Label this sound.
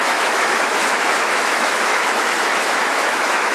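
applause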